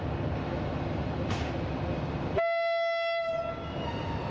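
CFR 060-DA (LDE2100) diesel-electric locomotive running at a standstill, with one short horn blast on a single steady pitch a little after halfway, lasting about a second.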